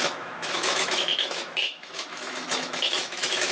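Makeup brushes clicking and clattering together as one is picked out from a set: an irregular run of light clicks and small clinks.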